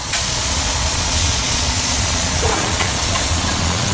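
Steady hiss of steam and cooking from a pot on a street-stall burner.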